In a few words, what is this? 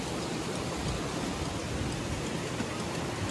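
waterfall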